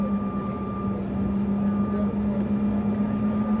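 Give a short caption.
Jet airliner cabin noise while taxiing.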